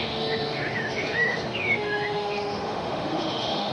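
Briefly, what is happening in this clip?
Birds chirping, many short rising and falling calls overlapping.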